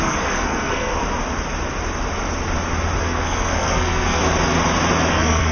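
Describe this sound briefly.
Wind rumbling on the microphone over the steady hiss of passing road traffic.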